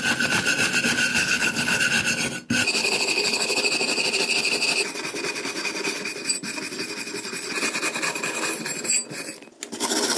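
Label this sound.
brush scrubbing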